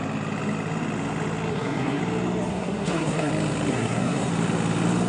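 Diesel engine of farm machinery running steadily at constant speed, a low even hum with no revving.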